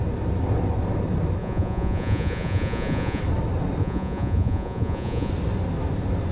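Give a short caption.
Vintage electric train running through an underground tunnel, heard from inside the driver's cab: a steady low rumble of wheels and running gear, broken by several short bursts of hiss.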